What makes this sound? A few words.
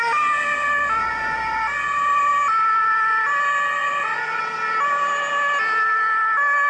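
siren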